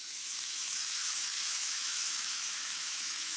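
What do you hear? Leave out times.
N gauge model train of Keikyu 2100 series cars running on TOMIX superelevated track, its wheels and motor making a steady hissing rattle.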